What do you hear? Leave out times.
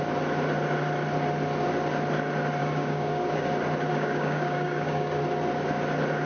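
Electric buffing machine running steadily with a constant hum and whine while a pocket knife is held against its spinning buff wheel for the final polish.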